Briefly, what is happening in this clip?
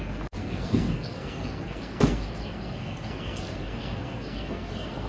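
Small birds chirping over steady room noise, with two dull thumps.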